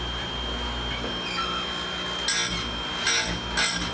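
Electric chainsaw-chain grinder running with a steady hum and whine. From about halfway on, its grinding wheel is brought down on the chain's cutter teeth in a run of short, rasping grinding strokes.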